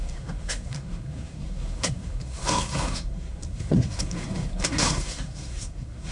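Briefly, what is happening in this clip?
Hard plastic card cases being lifted from a foam-lined box and set down: scattered clicks and knocks with brief rustling.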